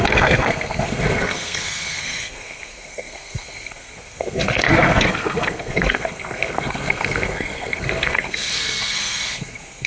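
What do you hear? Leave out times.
Scuba regulator breathing underwater.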